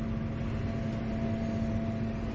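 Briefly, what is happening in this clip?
Tractor engine running steadily under load, heard from inside the cab, a constant drone with a higher whine that fades in and out.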